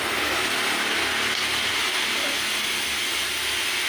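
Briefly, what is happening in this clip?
Steady background hiss and rumble.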